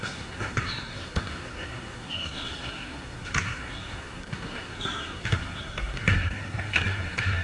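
Basketball game play in a large sports hall: a basketball bouncing on the wooden floor and repeated short, high sneaker squeaks as players cut and stop.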